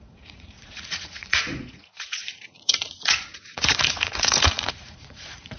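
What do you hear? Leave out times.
Plastic packaging crinkling and rustling as nail-art supplies in small plastic bags and cases are handled with plastic-gloved hands, in two main bouts, with a couple of sharp plastic clicks in between.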